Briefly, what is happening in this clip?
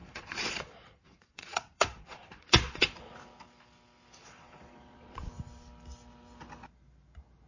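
Plastic clicks and handling as a USB plug is pushed into an adapter and a 3.5-inch floppy disk is slid into an IBM USB floppy drive.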